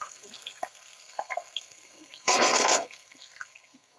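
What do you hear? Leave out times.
Condensed cream of chicken soup being poured from cans over chicken in a hot buttered skillet, dripping and plopping with faint sizzling.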